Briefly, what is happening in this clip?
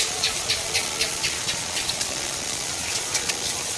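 Pot of soup at a rolling boil on a charcoal stove.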